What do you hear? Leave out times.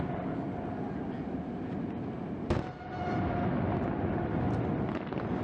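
Aerial firework shells bursting in quick succession.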